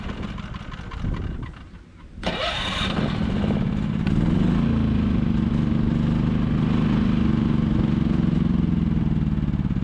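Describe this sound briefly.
Firman WH3200ie inverter generator being started on its electric starter.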